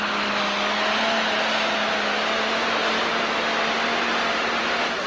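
Pro Stock pulling tractor's turbocharged diesel engine running steadily at full throttle under load, with a held droning tone over heavy engine noise. It drops off about four and a half seconds in.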